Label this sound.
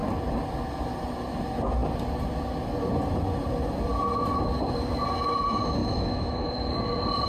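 train wheels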